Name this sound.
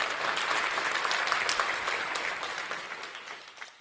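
audience applause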